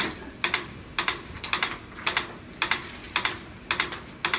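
Steady ticking: sharp clicks at an even pace of about two a second.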